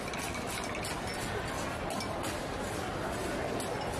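Steady background din of a busy drinks counter, with frequent small clinks and clicks of glassware and utensils.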